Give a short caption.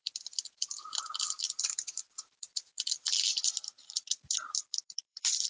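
Foil trading-card pack being torn open and crinkled by hand.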